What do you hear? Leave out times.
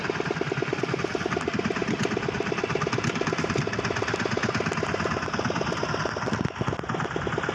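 Small fishing boat's engine running steadily with a rapid, even knocking beat.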